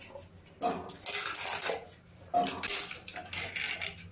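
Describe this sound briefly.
Chopped carrot and beetroot pieces dropped by hand into an aluminium pressure cooker, with irregular clinks and clatters of the pieces and the steel bowl against the pot.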